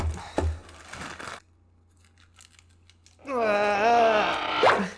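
A thin plastic bag being pierced and torn open with a metal spoon: crinkling, tearing and clicking for the first second and a half. Later a drawn-out, wavering, wordless vocal sound from a person lasts about a second and a half, followed by a single click.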